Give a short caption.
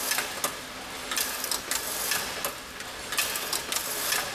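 Crimped wire mesh weaving machine running, its loom mechanism clattering in a steady, even rhythm of sharp metallic clacks as it weaves wire screen mesh.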